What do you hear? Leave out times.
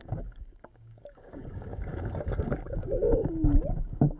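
Water splashing and sloshing around a GoPro in its waterproof housing held at the surface while snorkeling, with irregular knocks and swishes as the camera moves through the water.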